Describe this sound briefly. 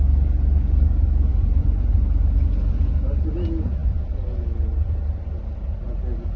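A rescue boat's engine running under way, heard from inside the wheelhouse as a steady low rumble, with faint muffled voices over it.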